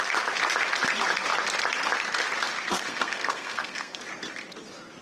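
Audience applauding, a dense clatter of many hands that dies away over the last two seconds or so.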